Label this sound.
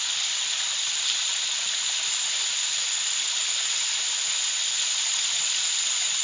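ambience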